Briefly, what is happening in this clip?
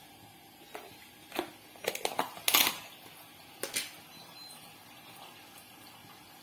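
Hands working rice-flour dough and dipping it in a tub of sesame seeds.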